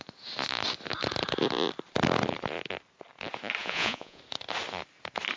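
Handling noise from the camera phone being moved: irregular rubbing and rustling with sharp knocks and clicks, in loud uneven bursts.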